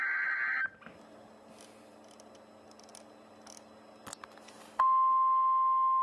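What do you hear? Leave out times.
NOAA Weather Radio Emergency Alert System tornado-warning alert: two short buzzy bursts of SAME header data.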